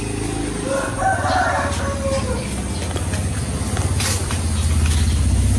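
A rooster crows once, starting about half a second in and lasting just under two seconds. Beneath it an engine runs steadily and grows louder toward the end.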